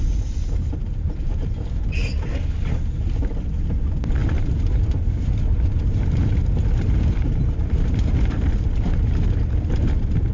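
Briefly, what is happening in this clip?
Camper van driving over a rough unmapped track, a steady low rumble.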